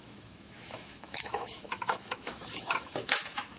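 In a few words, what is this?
pencil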